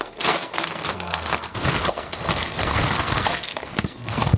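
Potato crisps crunching as they are bitten and chewed close to the microphone: a dense run of irregular crackles.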